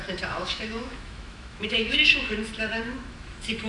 ratingen, grabenstrasse, stadtmuseum - ratingen, grabenstrasse, stadtmuseum, eröffnung
kurzausschnitt einer eröffnungsrede der ratinger bürgermeisterin
- soundmap nrw
project: social ambiences/ listen to the people - in & outdoor nearfield recordings